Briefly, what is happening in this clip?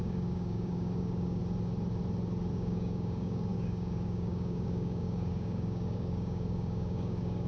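Cessna 150's Continental O-200 four-cylinder engine and propeller running steadily in cruise flight, heard from inside the cabin.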